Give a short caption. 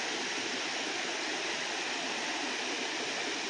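Creek water cascading over small rock ledges and a low stone weir: a steady rushing and splashing that holds an even level throughout.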